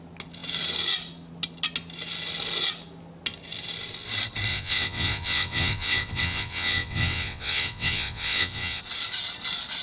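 Steel knife tip being ground against a coarse 120-grit whetstone to reshape a broken tip: a couple of separate scrapes, then rapid back-and-forth strokes about three a second from about three and a half seconds in, stopping shortly before the end.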